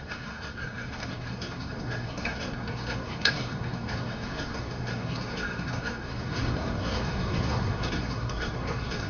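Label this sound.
clock gears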